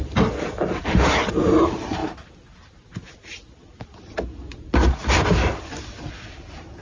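Paperback manga volumes rubbing and sliding against one another and against a cardboard shipping box as they are lifted out, with one sharp knock about four and a half seconds in.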